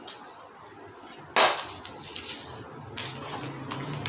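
Hands handling a phone's cardboard retail box and its plastic-packed accessories: one sharp knock about one and a half seconds in, then a fainter click.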